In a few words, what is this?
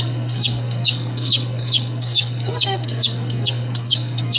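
chick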